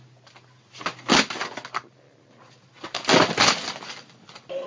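A cat slipping off the top of a wooden dresser: two bursts of knocks and clattering about two seconds apart, the sharpest single knock about a second in.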